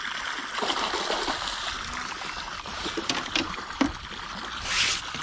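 Water splashing and sloshing as a hooked bass fights at the surface right beside the boat, the taut line slicing through the water, with a few sharp clicks and a louder splash near the end.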